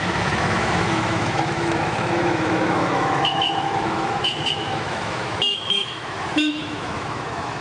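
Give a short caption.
Street traffic noise with vehicle horns.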